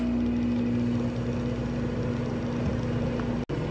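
Microwave oven running with a steady hum. It cuts off for an instant about three and a half seconds in, then hums on at a lower pitch.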